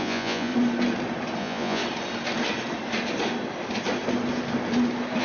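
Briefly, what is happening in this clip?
Intercity broad-gauge passenger coaches, a PT INKA-built rake, rolling past at speed: a steady rumble of running noise with the wheels clattering over the rail joints, and a low steady tone that comes and goes.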